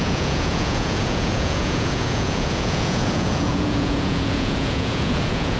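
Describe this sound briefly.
Steady, loud wind rush buffeting an outside-mounted camera microphone on a Tesla Model X Plaid at full-throttle speed, well over 100 mph, with a faint high-pitched whine running over it.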